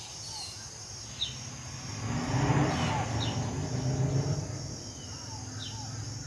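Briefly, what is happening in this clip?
Insect chorus trilling steadily at a high pitch.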